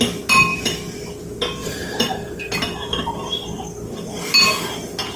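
Spoon clinking against a small ceramic bowl while stirring broth seasoning into water: a few light, scattered clinks, one of the clearer ones near the end.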